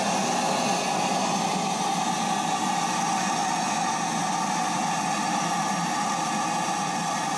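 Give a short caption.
Model paddle steamer's small steam plant running steadily with a continuous loud hiss that does not change.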